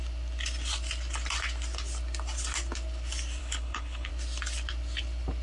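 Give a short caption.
A folded sheet of paper being handled, creased and pressed flat by hand on a table: scattered short, crisp crackles and taps of paper, over a steady low hum.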